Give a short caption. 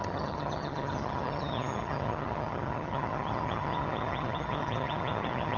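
Small birds chirping and trilling again and again over a low, steady rumble from an approaching diesel freight train led by an EMD SD60E locomotive.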